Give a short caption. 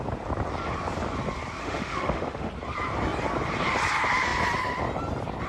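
Dodge Charger doing donuts: the engine runs hard and the tyres screech as they spin on the pavement.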